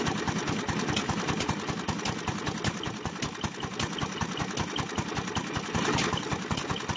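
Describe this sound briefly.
Sekiya Nouki 'Best' single-cylinder, hopper-cooled kerosene stationary engine running steadily, a rapid even beat of firing strokes.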